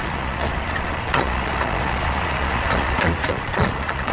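Handling noise from the plastic radiator fan shroud being worked loose: a few short clicks and knocks, the two loudest about one and a half seconds in and about three seconds in, over a steady low hum.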